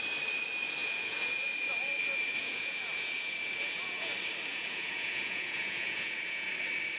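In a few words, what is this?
jet engine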